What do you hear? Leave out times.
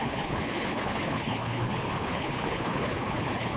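Rushing water of a shallow stony creek, over which an Isuzu truck's diesel engine pulls along slowly.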